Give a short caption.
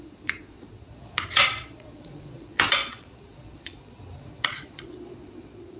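Metal spoon clinking against a glass mixing bowl as chicken drumsticks are turned in a thick marinade.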